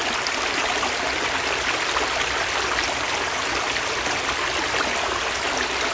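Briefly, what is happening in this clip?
Waterfall and river water rushing steadily, an even splashing hiss with no breaks.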